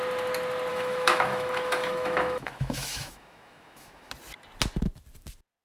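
HP desktop laser printer running: a steady motor whine with a few clicks, stopping about two seconds in. A short rustle and a few sharp knocks follow, then the sound cuts to silence.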